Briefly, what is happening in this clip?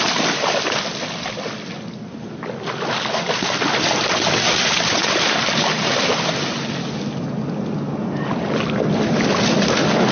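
A dog running and splashing through shallow standing water, the splashing swelling and dying away in several rushes with short lulls between.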